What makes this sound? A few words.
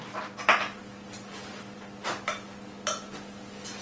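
mixing bowl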